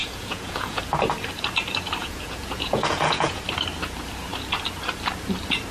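A person chewing food: soft, irregular clicks and small crunches of eating, busiest about two and a half seconds in.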